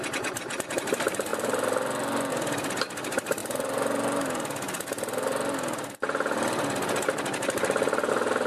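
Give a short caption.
MTD Pro 158 cc push mower engine running, its speed rising and falling over and over, as it burns off the leftover oil in the cylinder after being hydro-locked.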